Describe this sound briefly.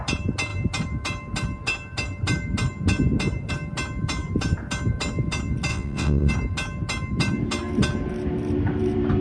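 A bell ringing in fast, even strikes over the low rumble of a train.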